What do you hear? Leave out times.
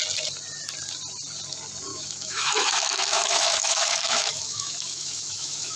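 Kebab patties frying in hot oil in a pan.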